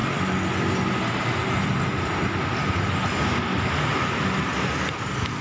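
Road traffic of cars and motorcycles passing by, a steady loud noise of engines and tyres.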